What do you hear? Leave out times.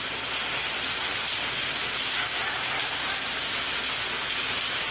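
Steady rain falling during a typhoon, with a few faint, sharper drop ticks scattered through it.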